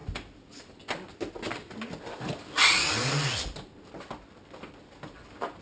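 Footsteps and knocks as a large cardboard box holding a heavy 10 kg chocolate block is handled and lifted. About three seconds in comes the loudest sound, a rushing scrape of cardboard lasting about a second, with a low grunt of effort rising and falling under it.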